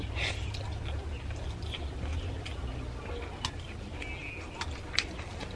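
Noodles slurped and chewed, with chopsticks clicking now and then against a stainless steel plate, over a low steady hum.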